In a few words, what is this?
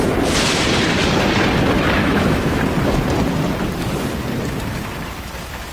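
thunder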